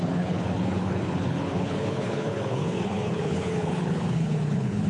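Several stockcar engines running together at once, their overlapping pitches rising and falling as the cars accelerate and slow.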